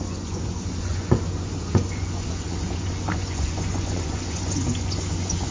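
Flour-coated chicken pieces deep-frying in hot oil: a steady sizzle with many small crackling pops that grow busier near the end. There are two sharp clicks, about one and one and a half seconds in.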